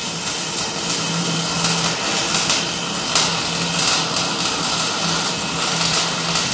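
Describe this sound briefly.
Arc welding on a steel trailer frame.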